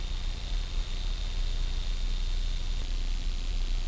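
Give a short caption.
Steady low hiss with a faint low hum beneath it, and no distinct event.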